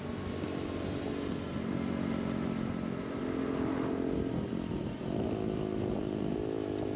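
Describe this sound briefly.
Motorcycle engine running on the road.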